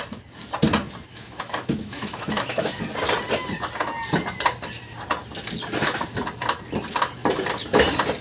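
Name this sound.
rooster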